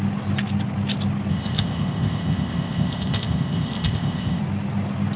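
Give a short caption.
Small clicks and snaps of a knife cutting a carrot into pieces held in the hand, scattered through.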